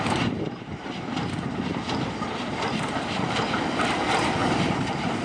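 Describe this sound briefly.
Two steam locomotives double-heading a passenger train, GWR prairie tank 4566 leading a 4-6-0 tender engine, their exhaust beats chuffing rapidly over wheel noise on the rails.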